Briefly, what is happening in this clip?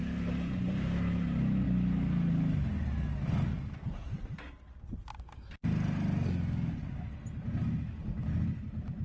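2005 Arctic Cat 650 ATV's single-cylinder four-stroke engine running as the quad is ridden, its pitch rising and falling with the throttle.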